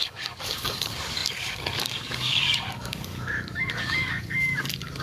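Rod and reel handling while a hooked snakehead is played: clicks and rustling of the reel and gear throughout, with a short high bird call about four seconds in.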